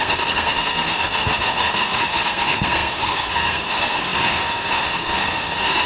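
Antari fog machine running, a loud steady hiss of fog being forced up a pipe and out through the small holes of a fog-curtain pipe along an archway.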